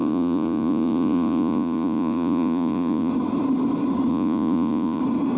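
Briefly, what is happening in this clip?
Diesel-fuelled foundry furnace burner running with its air blower, a loud, steady roar of forced-air combustion that holds even throughout.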